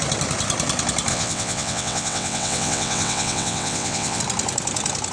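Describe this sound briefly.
Long-tail boat engine running steadily with a fast, even knock.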